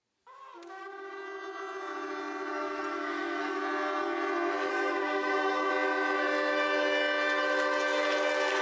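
Several shofars blown together in one long blast, their different pitches sounding at once as a buzzing chord. It starts abruptly under half a second in, with a slight bend as the blowing sets in, then holds steady and grows louder.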